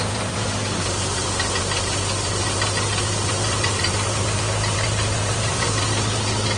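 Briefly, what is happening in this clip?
Vikalp solar-powered thresher running, its drum stripping grain from the stalks with a dense, steady rattle over a constant low motor hum.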